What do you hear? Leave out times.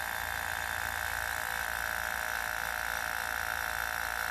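Viair 70P 12-volt portable tire compressor running steadily while inflating a fully deflated car tire: a constant motor hum with a high, steady whine over it.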